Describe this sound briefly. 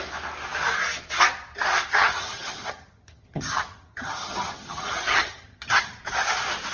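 A trowel scraping acrylic decorative plaster across a rough quartz-primed wall in a thin first coat.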